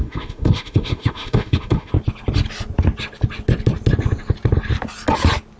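A stylus handwriting on a pen tablet or touch screen: a quick, irregular run of small taps and scratches as each stroke is drawn, stopping shortly before the end.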